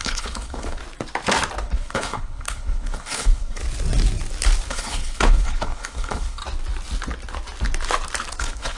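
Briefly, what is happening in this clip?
Foil trading-card packs crinkling and being torn open by hand, with cardboard card boxes being shifted.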